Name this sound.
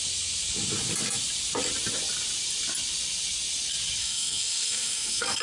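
tent pole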